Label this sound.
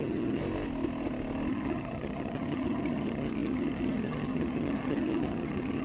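dirt bike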